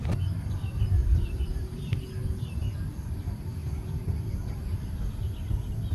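Outdoor rural ambience: wind rumbling on the microphone, a few faint bird chirps, and a steady high-pitched insect drone.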